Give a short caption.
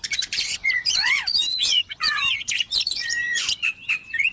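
A noisy chorus of many oriental magpie-robins singing and calling over one another, with rapid whistled notes and squawks: the agitated, territorial calling used as a lure to provoke other magpie-robins.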